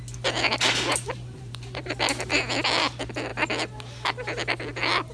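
A white cockatoo making a string of short, raspy squawks and chatter, over a steady low hum.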